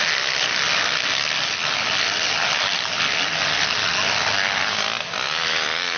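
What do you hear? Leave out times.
Motocross dirt bikes racing around the track, their engines buzzing steadily and revving up and down.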